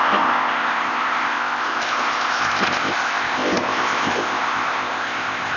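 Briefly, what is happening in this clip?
Steady multi-lane highway traffic.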